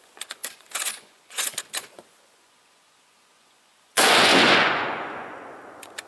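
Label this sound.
rifle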